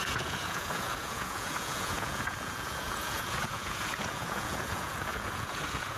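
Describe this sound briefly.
Wind rushing over the microphone with a vehicle running underneath, a steady noise broken by scattered knocks and crackles.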